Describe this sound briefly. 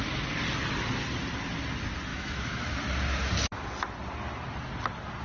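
Kitchen knife slicing shallots on a wooden chopping board.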